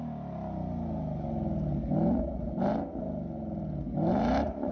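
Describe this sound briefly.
2015 Ford Mustang GT's 5.0-litre V8 through a Ford Racing exhaust, blipped from idle over and over: each rev climbs sharply and drops straight back, a dozen or more times.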